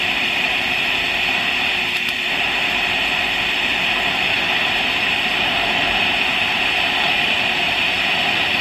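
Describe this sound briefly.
DC TIG welding arc hissing steadily while filler rod is fed in.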